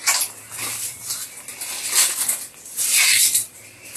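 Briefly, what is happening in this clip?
Soapy hands rubbing and sliding along palm leaves, making irregular rustling swishes.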